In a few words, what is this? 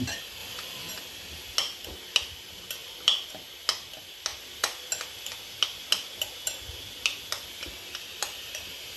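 spoon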